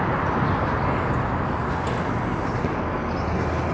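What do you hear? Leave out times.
Steady city street noise, a constant rushing hum of traffic, with faint light ticks of footsteps.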